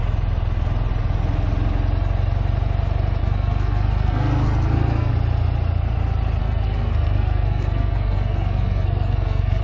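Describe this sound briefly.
Ural sidecar motorcycle's flat-twin engine running steadily under way, with wind and road noise.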